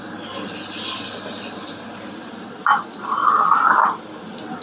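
Chopped garlic sizzling steadily in hot mustard oil in an aluminium karahi. About three seconds in there is a sharp knock, then about a second of scraping as a wooden spoon works against the pan.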